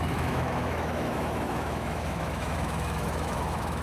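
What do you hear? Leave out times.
Small double-drum asphalt roller's engine running steadily as the roller works the fresh asphalt, a continuous low rumble.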